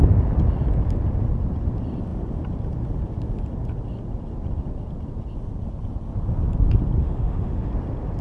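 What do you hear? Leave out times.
Wind noise on a GoPro camera's microphone riding up on a high-altitude balloon payload. It is a low, rough noise that swells and fades in gusts.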